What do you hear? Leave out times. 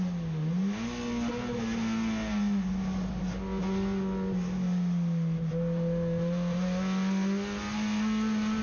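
A Peugeot 405 STi race car's four-cylinder engine, heard from inside the cockpit under hard acceleration. Its pitch climbs through the gears.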